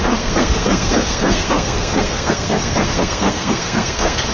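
Bee smoker's bellows being pumped, sending short puffs of smoke over the open hive's frames to calm the bees, about three puffs a second, stopping about three and a half seconds in.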